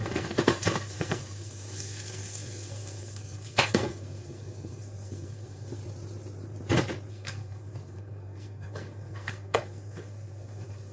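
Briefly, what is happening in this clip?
Scattered clicks, knocks and scrapes of a spatula working a non-stick frying pan on a gas hob, over a steady low hum.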